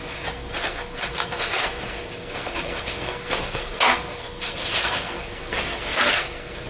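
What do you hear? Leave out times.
Kitchen paper rubbing a rectangular copper tamagoyaki pan dry, soft irregular wiping strokes broken by occasional sharp light clicks as the pan is handled.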